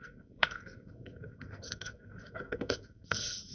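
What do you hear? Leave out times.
A sheet of printer paper being folded and creased by hand: faint rustling and crackling.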